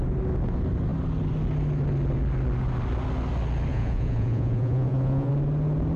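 Dodge Charger Daytona 392's 6.4-litre Hemi V8 exhaust at low revs while driving, a deep steady note that sags a little in pitch and then rises again near the end.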